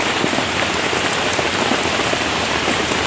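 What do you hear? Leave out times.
Steady rain falling on a reservoir's water surface and stony shore, a continuous even hiss with a few separate drop ticks close by.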